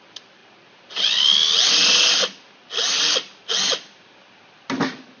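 Cordless Skil drill-driver running screws in, in four bursts: a long run with its whine climbing in pitch, two shorter runs, and a brief last one near the end. A couple of light clicks come just before the first run.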